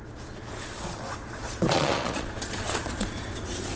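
Paper and cardboard packing being handled and rustled while a shipping box is unpacked, with one louder rustle about two seconds in.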